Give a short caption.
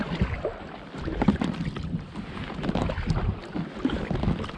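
Packraft paddling: a carbon-shaft kayak paddle dipping and pulling through lake water, with uneven splashes and drips on each stroke and some wind on the microphone.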